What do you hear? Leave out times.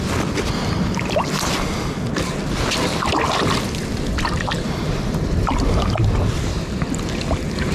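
Scattered knocks and clicks of fishing gear being handled aboard a plastic Hobie Revolution 13 pedal kayak.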